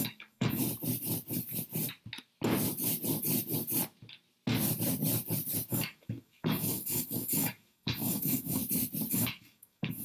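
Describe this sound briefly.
Rubber ink roller (brayer) rolled back and forth over a carved printing block, spreading a thin film of tacky printing ink.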